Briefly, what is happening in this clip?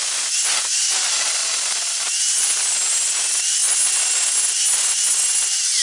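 Angle grinder running with its disc grinding on the steel of an old hammer head held in a vise, a steady high-pitched whine and rasp.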